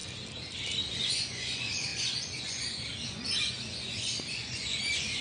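A continuous chorus of many small birds chirping and twittering, high-pitched and busy, with no single loud call standing out.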